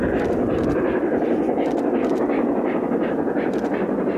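Steam-hauled train running: a steady, loud rush of noise with short sharp beats a few times a second.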